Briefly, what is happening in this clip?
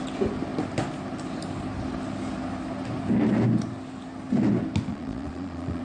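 Small clicks and smacks of people eating with their hands over a steady low hum.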